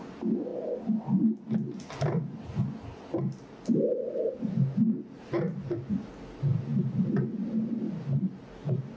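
Pulsed-wave Doppler audio from a GE LOGIQ E9 ultrasound machine sampling the main renal vein: a whooshing flow sound that swells and fades irregularly. The flow is a little bit pulsatile, because the vein lies near the inferior vena cava.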